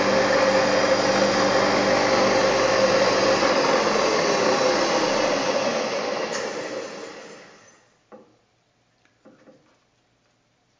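Milling machine spindle running at its top speed of 2950 rpm with a small drill in the chuck, then switched off and spinning down, its whine falling in pitch and fading out over about four seconds. A few faint clicks follow.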